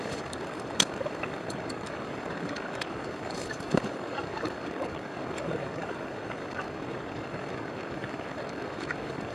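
Steady rushing of river water, with a few sharp clicks, the loudest about one and four seconds in.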